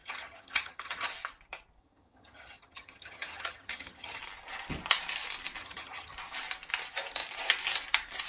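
Clear plastic packaging crackling and crinkling as it is worked open and pulled off a blister tray of model parts, with many sharp snaps and clicks. The packaging is stubborn to remove.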